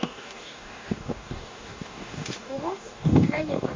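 Honeybees buzzing around an open hive, single bees flying close by with a pitch that rises and falls as they pass. Light knocks and clicks from the hive tool and wooden frames, and a short louder rumble a little past three seconds.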